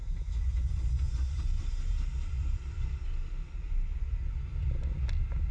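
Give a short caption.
Steam train of a USATC S100 0-6-0 tank locomotive and its passenger carriages passing close by.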